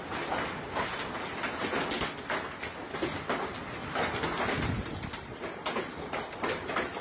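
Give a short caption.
Hail and rain pelting down on a roof and the ground: a dense, continuous clatter of countless small impacts.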